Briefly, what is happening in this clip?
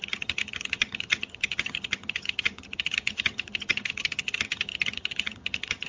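Continuous fast typing on a TGR x Monokei Tomo mechanical keyboard with lubed SP-STAR Meteor Purple switches, a polycarbonate plate and doubleshot ABS keycaps: a dense run of keystroke clacks.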